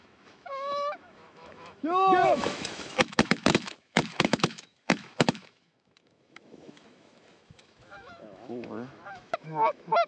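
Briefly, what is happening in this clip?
Goose calls blown by hunters.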